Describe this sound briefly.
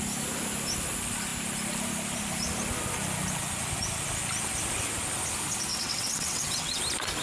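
Outdoor ambience.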